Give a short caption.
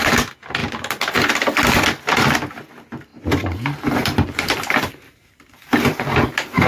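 Plastic toy packaging crinkling and clattering as toy tools are pulled out of a clear blister tray and bag, in quick runs of clicks and crackles with short pauses between them.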